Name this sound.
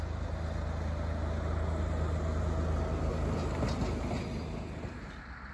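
diesel locomotive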